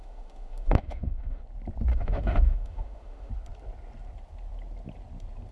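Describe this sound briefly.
Underwater recording.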